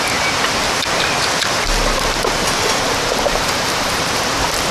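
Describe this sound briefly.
Spoon knife carving out the inside of a wooden cup: irregular short, sharp cutting clicks over a steady hiss.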